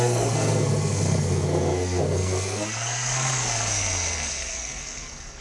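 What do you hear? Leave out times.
Bauer random orbital sander running on the charred wood edge of a beehive cover, giving it a light sanding.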